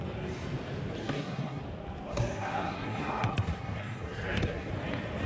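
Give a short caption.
Indoor soccer play on a wooden sports-hall floor. Shoes squeak again and again as players turn, the ball thuds off feet and floor several times, and players' voices carry in the background.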